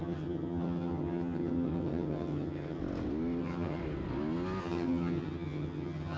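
2022 GasGas EX250F's 250cc four-stroke single-cylinder dirt-bike engine running on the trail, its revs rising and falling several times as the throttle is worked.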